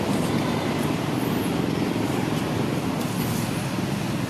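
Steady low rumbling background noise without a break, with a couple of faint high chirps about one and a half seconds in and again near three and a half seconds.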